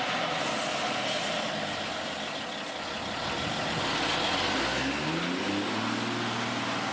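Csepel D566 truck's diesel engine running close by, with a short hiss about a second in, then the engine revving up, its pitch rising, about five seconds in.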